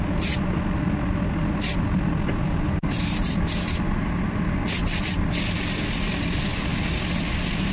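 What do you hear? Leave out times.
Gravity-feed spray gun hissing as compressed air atomises base-coat paint. The hiss cuts out and restarts a dozen or so times at irregular intervals as the trigger is released and pulled again, over a steady low rumble.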